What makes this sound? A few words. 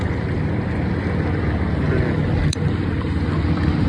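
jet ski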